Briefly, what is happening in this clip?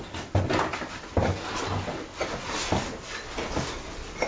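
Footsteps on sandy, rocky ground: an irregular run of soft knocks and scuffs, a few heavier steps among them.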